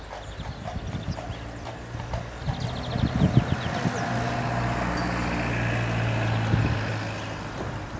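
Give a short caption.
Hooves of a Breton draft mare and a young horse clip-clopping on a road as the horses draw a covered wagon.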